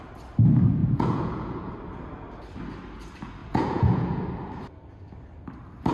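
Tennis balls struck by a racket and bouncing on the court, a handful of sharp hits and thuds a second or more apart, each echoing in a large indoor hall.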